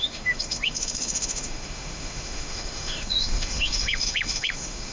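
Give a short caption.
Birds chirping and calling: many short, high chirps and quick trills in clusters, over a faint steady background hiss.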